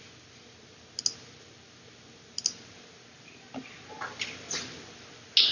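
Two computer mouse clicks, each a quick double tick, about a second and a half apart, then faint handling noise.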